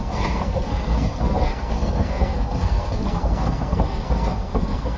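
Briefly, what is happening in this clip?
Pedal-driven paddle boat under way: its pedal crank and paddle-wheel drive run steadily with a mechanical rattle and faint ticks.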